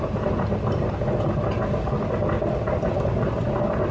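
A pot of callaloo greens and aubergine boiling on the stove: a steady bubbling.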